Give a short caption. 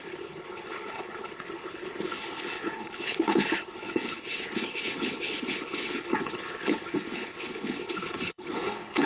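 Wooden rolling pin rolling wheat-flour dough out on a steel plate, with irregular sharp knocks as the pin strikes the metal plate, about eight in all.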